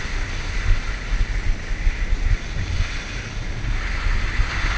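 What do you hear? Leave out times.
Skis sliding over packed snow, a hiss that swells and fades with the turns, over a steady low rumble of wind buffeting the action camera's microphone.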